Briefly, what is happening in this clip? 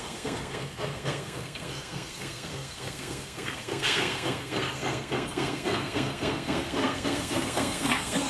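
Steam locomotive running under steam.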